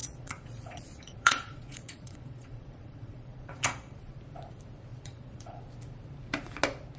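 Scattered light clicks, taps and clinks of small toiletry containers being picked up, opened and set down on a bathroom counter, with a few sharper knocks spread through.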